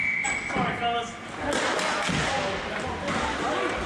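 Rink hockey in play in a large echoing hall: players' and benches' shouts, with several sharp knocks of sticks and puck or ball on the floor and boards.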